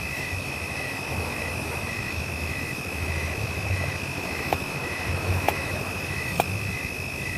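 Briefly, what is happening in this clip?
Knife blade tapping on a bamboo cutting board as vegetables are chopped, heard as scattered short sharp clicks. Behind them, insects keep up a steady high trill with a regular pulsing chirp.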